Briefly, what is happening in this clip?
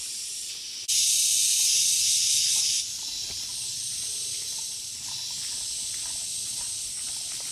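Insects in a tropical forest keep up a steady high-pitched hiss.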